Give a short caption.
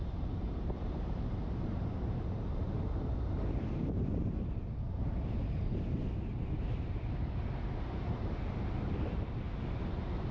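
Wind buffeting a camera's microphone on a moving vehicle, over steady road noise: a continuous low rumble with no distinct events.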